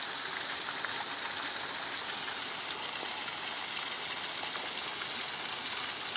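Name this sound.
falling water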